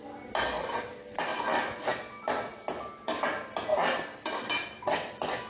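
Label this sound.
spoon stirring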